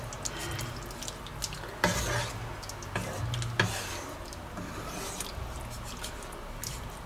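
Wooden spatula stirring vegetables in a thick sauce in a nonstick wok pan: wet scraping and squelching with small clicks, the loudest scrapes about two and four seconds in.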